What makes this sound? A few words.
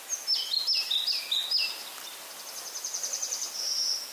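bird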